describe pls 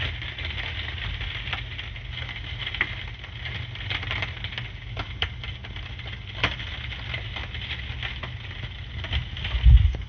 Sound effects > Natural elements and explosions
Rain on a Plastic Roof
The sounds of rain falling on a plastic roof. Recorded 27th August in Somerset, England. Recorded with a Google Pixel 9a phone. I want to share them with you here.